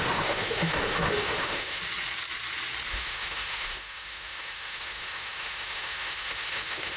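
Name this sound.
frying food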